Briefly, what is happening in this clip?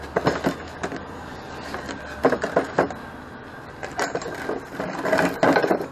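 Steel chain links clinking and wooden boards knocking on a plywood board as they are handled and set in place, in several short clatters.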